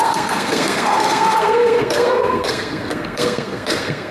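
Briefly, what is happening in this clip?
Voices calling out in a large echoing hall.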